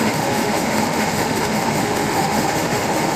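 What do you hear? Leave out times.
Metal lathe running steadily while its cutting tool turns a white engineering-plastic bushing in the spinning chuck.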